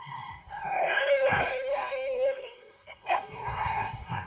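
A dog crying in a long whining howl that slides down in pitch and then holds, followed a little past three seconds in by a shorter, sharp cry.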